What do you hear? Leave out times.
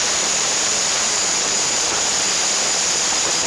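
Aircraft motor and propeller running steadily, heard from on board the aircraft with loud wind rush and a constant high whine.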